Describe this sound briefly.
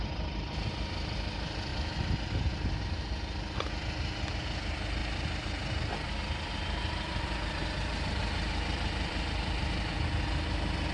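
Kia Bongo III truck's engine idling steadily, gradually growing louder.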